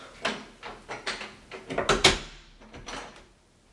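Interior door being shut, with a string of knocks and clicks and one loudest bang a little past halfway as it closes and latches.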